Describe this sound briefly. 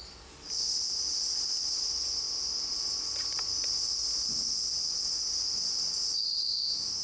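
Insect chorus, cricket-like.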